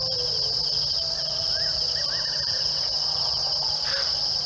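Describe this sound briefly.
Steady high-pitched night chorus of crickets and other insects.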